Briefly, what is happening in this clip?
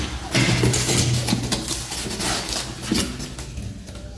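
Cardboard packaging being opened by hand: a utility knife cutting, cardboard flaps scraping and knocking, and plastic wrap and polystyrene packing rustling. These come as irregular scrapes and rustles with sharp knocks scattered through.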